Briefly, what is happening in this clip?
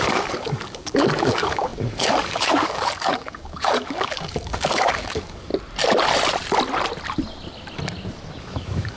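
Pike hooked on a wobbler thrashing at the water's surface beside a boat.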